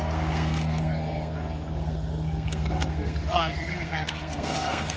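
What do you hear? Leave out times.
Indistinct background voices of people talking over a steady low rumble, with scattered clicks and knocks.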